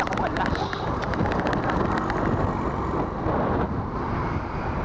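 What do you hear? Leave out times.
Wind buffeting the microphone of a bicycle-mounted camera on a fast ride, mixed with the steady noise of cars and motorcycles on the road alongside.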